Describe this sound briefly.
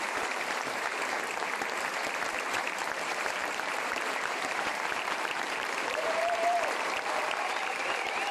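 A large concert-hall audience applauding steadily and without a break.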